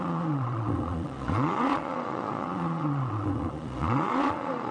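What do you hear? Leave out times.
BMW X5 M Competition's twin-turbo V8 revved repeatedly through a Fi Exhaust valvetronic exhaust with its valves open.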